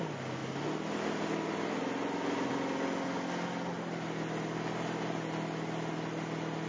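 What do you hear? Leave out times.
Motorboat engine accelerating under load as it pulls riders up out of the water.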